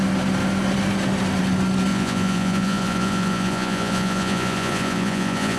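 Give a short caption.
John Deere 8600 self-propelled forage harvester chopping maize, with a Massey Ferguson tractor and trailer running alongside: a loud, steady engine and machinery drone.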